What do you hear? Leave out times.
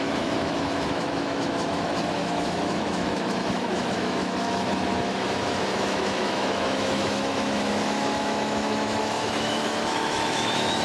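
Turbocharged super stock diesel pulling tractor under full power on a pull.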